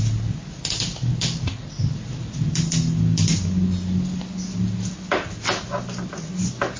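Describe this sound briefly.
Light, irregular plastic clicks and knocks from the black plastic spray lance and nozzle of a hand pressure sprayer being handled, over a faint low hum.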